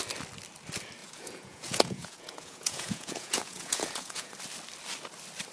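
Footsteps pushing through dense leafy undergrowth: irregular snaps, crunches and rustles of leaves and twigs underfoot.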